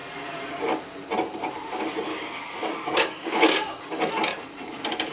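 Irregular sliding, rubbing and clicking from a ball-and-beam control rig: the setpoint slider is pushed by hand along its steel guide rod while the steel ball rolls along its twin rods. The strokes come unevenly and are loudest in the middle.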